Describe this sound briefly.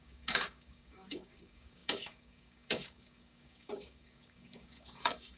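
Metal spatula clanking and scraping against a steel wok as vegetables are stir-fried, about a dozen irregular strokes.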